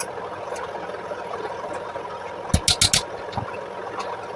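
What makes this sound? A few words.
knocks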